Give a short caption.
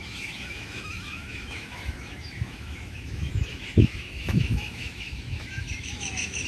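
Birds chirping and trilling over and over, some calls as fast rattling trills, with a low rumble underneath and a couple of soft knocks.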